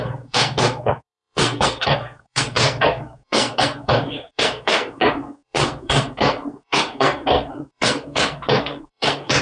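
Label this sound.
footsteps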